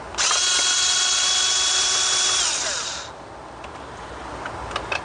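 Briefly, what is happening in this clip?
Cordless drill/driver with a flex-shaft extension driving out the 7 mm screws that hold an instrument cluster.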